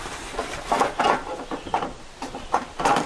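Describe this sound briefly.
Metal cookware and utensils clinking and clattering in a run of short, irregular knocks as items in a camp gear case are handled.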